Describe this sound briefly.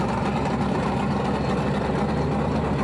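A late-1970s Pontiac Firebird's engine idling as the car rolls slowly past, a steady low engine note.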